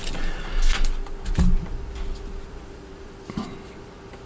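Handling noise on a workbench: a few sharp clicks and knocks as the bare amplifier circuit board and its hook-up wire are moved, busiest in the first two seconds, then scattered small clicks over a faint steady hum.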